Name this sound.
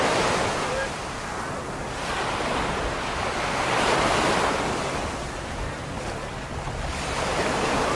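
surf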